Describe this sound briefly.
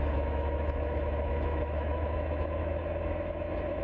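Motorcycle engine running under way, its note rising and falling with road speed, along with wind and road noise.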